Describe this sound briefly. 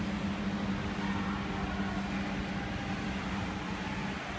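Steady low machine hum over a rumble, the background noise of a factory workshop.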